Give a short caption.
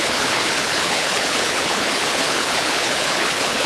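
Small waterfall pouring down a rock face into a pool: a steady rush of falling water.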